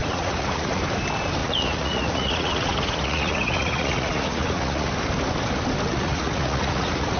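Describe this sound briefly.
Steady rush of flowing water, like a waterfall.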